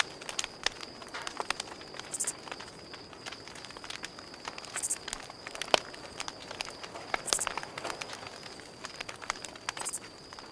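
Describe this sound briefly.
Wood fire crackling, with irregular sharp pops and snaps.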